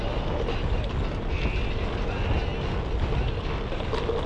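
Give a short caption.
Gravel bike rolling fast over a dirt and gravel trail: Panaracer GravelKing SS 38 mm tyres rumbling, with wind noise on the action camera's microphone and a faint steady hum.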